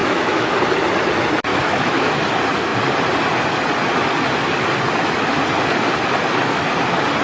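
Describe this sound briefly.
Steady rush of flowing water from a stream, an even hiss that does not change.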